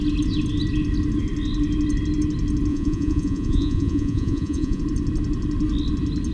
small gulf, mariborski otok, river drava - glass bowls